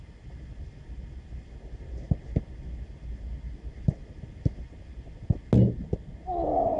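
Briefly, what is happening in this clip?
Footballs being struck and saved in a goalkeeper reaction drill.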